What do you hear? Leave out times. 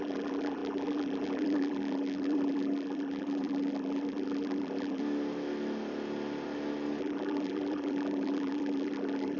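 Boat's outboard motor running at a steady, unchanging speed: a constant engine hum that holds one pitch throughout.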